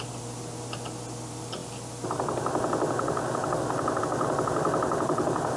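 Pulsar radio signal from the Arecibo radio telescope's receiver played as sound. A low steady hum and hiss comes first. About two seconds in, a louder rapid, even train of ticks in noise starts, the pulsar's pulses.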